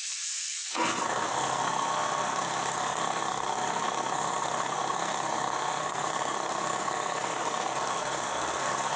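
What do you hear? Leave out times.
A steady hiss.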